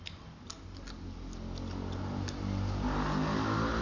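A few wet mouth clicks from eating with the fingers, then a motor vehicle's engine rumbling in and growing louder, loudest near the end.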